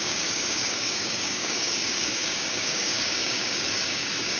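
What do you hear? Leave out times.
Oxy-fuel cutting torch cutting through a thick iron plate.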